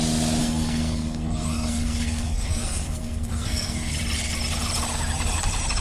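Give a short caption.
Hosim 1:10-scale brushless RC car driving: a thin high motor whine over rough, rustling tyre and drivetrain noise.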